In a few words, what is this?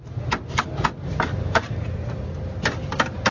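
kitchen utensils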